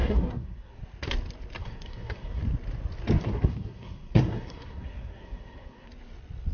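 Downhill mountain bike on a rough descent, heard from a helmet camera: wind rushing over the microphone and tyres rolling on dirt, with sharp knocks and clatters from the bike hitting bumps and a wooden ramp, several of them through the middle. The wind rush eases in the middle and comes back strongly near the end.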